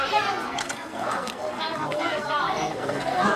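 A group of children chattering and calling out over one another, several voices at once with no pause.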